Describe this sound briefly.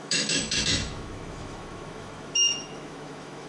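Kitchenware being handled: quick bursts of clattering knocks as pans, utensils or a board are set down, with a single short ringing clink between them. There are four bursts in all.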